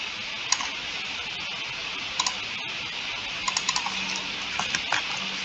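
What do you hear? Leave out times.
Scattered sharp clicks of a computer mouse and keyboard, about a dozen.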